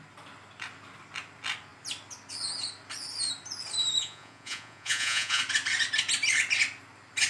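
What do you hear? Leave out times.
Young brown-throated sunbird in speckled (trotol) plumage giving its chattering ngeriwik call.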